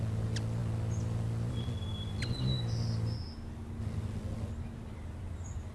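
Hummingbird hovering at a feeder: a steady low hum of beating wings for about three and a half seconds, then fading, with a few brief high chirps and a couple of sharp clicks.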